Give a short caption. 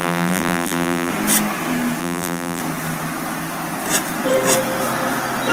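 Steel dip-pen nib (G-pen) scratching on paper in short inking strokes.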